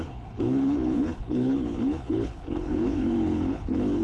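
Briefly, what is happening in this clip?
Beta 300 RR two-stroke single-cylinder enduro motorcycle engine revving up and down under constantly changing throttle while trail riding. Its pitch rises and falls again and again, with a few brief drops in level as the throttle is chopped.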